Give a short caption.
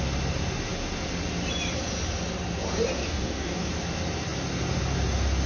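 Steady low hum and hiss of a powered-up CNC vertical machining center.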